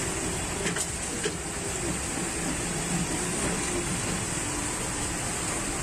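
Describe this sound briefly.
Steady loud rumbling din of a busy street food stall, with faint voices beneath.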